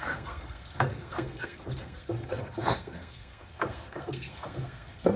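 Two German Shepherd-type dogs at a wire pen gate making a string of short whines and snuffles close up. There is one sharp knock about halfway through.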